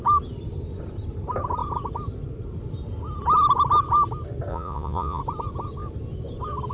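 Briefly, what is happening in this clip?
Several zebra doves cooing, their rapid rolling coo phrases overlapping.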